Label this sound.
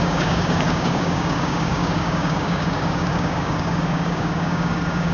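road traffic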